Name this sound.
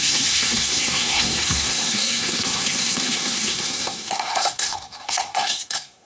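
water tap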